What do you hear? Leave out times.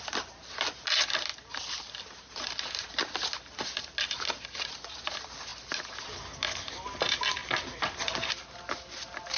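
Stack of paper name slips being shuffled by hand: irregular rustling and flicking of paper, with a few louder flutters along the way.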